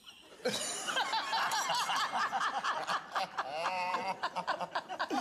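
Two men and a woman laughing hard together, breaking out about a second in.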